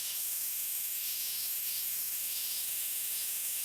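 Instant Pot electric pressure cooker's steam release valve, just switched from sealing to venting, jetting steam with a loud, steady, high hiss that starts suddenly: the quick pressure release after cooking.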